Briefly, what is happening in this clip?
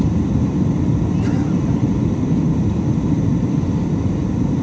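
Steady cabin noise of a jet airliner in flight, heard from inside the cabin: a constant low drone of engines and rushing air.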